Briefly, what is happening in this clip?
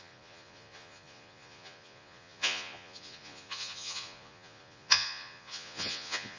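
Hand tools and steel suspension parts of a Model A Ford front axle clinking and knocking.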